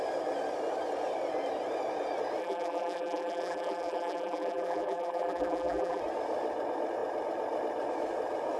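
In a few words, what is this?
RC truck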